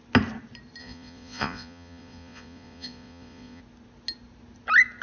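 Sharp clinks of a drinking glass, twice loudly and a few times faintly, as a cockatiel drinks from it. Near the end the cockatiel gives two quick rising chirps, louder than the clinks.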